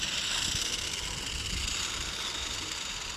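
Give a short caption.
iFlight Mecan FPV car's brushless motors and wheels running on asphalt.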